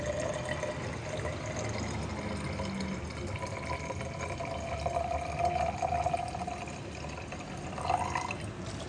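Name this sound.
pouring liquid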